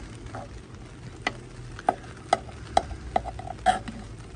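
Metal spoon scraping and clinking against the inside of a cast-iron Dutch oven as it scoops out dump cake, a series of sharp clinks that come thicker from about two seconds in.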